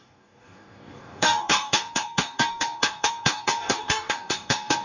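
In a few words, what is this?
chipping hammer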